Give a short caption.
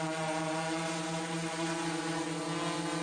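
Quadcopter drone flying, its motors and propellers giving a steady buzzing hum made of several fixed pitches stacked together.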